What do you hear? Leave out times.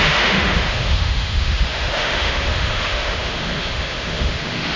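Waves washing up on a beach.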